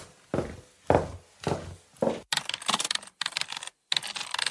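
About six evenly spaced footsteps, roughly two a second. These are followed by a quick burst of typing on a computer keyboard, a rapid run of clicks lasting about two seconds that stops abruptly.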